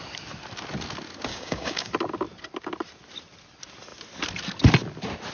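Soft rustles and small scrapes of someone handling gear on the snow-covered ice, with a sharp knock about four and a half seconds in, louder than anything else.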